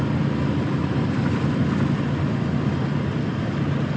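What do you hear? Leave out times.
Truck driving on a country road.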